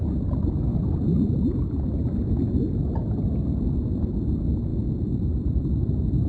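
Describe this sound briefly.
Deep underwater ambience: a steady low wash of water with bubbling and gurgling that swells a few times. A faint steady high tone sits above it throughout.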